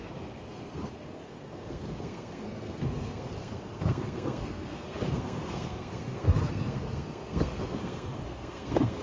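Rushing river water with wind buffeting the microphone, and a handful of short thumps in the second half.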